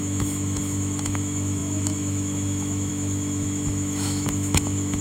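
Steady electrical mains hum with a high faint whine above it, and a few faint short clicks.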